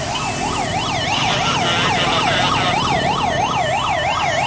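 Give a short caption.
A loud siren sounds a fast up-and-down yelp.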